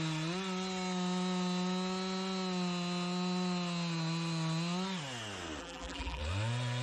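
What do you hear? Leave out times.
Stihl MS261C two-stroke chainsaw cutting black locust logs into firewood rounds. The engine holds steady at high revs through each cut. It drops to idle and revs back up between cuts.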